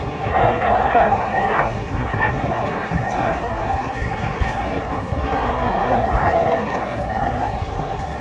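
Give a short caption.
A steady, distant engine drone holding several even tones throughout, over a low, gusty rumble of wind on the microphone.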